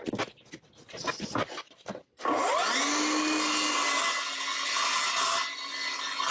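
A Milwaukee M18 Fuel 2982-20 cordless metal-cutting circular saw with an 8-inch blade starts about two seconds in with a rising whine. It then runs steadily as it cuts through 1x2 metal square tubing with a 1/8-inch wall. Before it starts there are a few faint clicks of handling.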